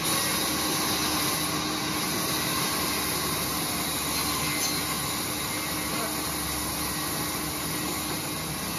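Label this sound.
band saw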